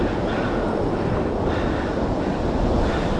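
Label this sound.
wind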